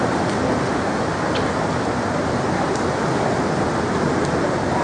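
Steady rushing water noise of an indoor swimming pool hall, with a few faint clicks.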